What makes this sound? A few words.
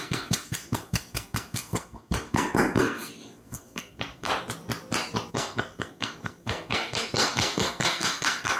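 hand tapping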